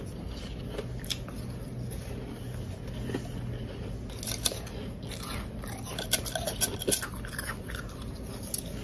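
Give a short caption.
Close-up biting and chewing of powdery blender-crushed ice, with irregular crunches throughout.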